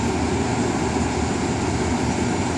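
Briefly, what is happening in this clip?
Diesel locomotive of a Thai passenger train running steadily while standing at the platform.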